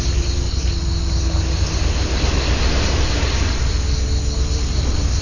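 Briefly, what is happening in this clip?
Wind rumbling on the microphone, steady throughout, with a faint high, evenly pulsing insect trill behind it.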